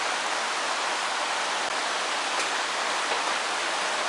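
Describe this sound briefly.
Rain falling steadily, an even rushing hiss with no break.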